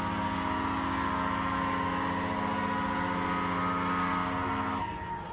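Ship's horn giving one long, steady blast of about five seconds, sounded as the ship casts off, then dying away.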